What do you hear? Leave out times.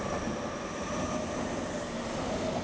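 Tobu 30000 series electric train pulling out of the station, its inverter and traction-motor whine rising steadily in pitch as it gathers speed, over wheel and rail noise.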